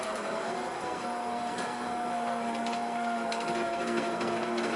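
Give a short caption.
Route bus running along the road, heard from inside at the front.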